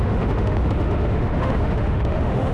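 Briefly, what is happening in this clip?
Yamaha Mio Sporty scooter's stock single-cylinder engine, fitted with a 28 mm Keihin carburettor, running loudly close to the microphone, its pitch shifting a little with the throttle.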